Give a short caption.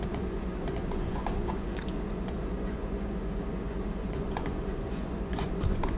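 Computer keyboard keys and mouse buttons clicking in scattered single strokes and short runs as Blender shortcuts are entered, over a steady low hum.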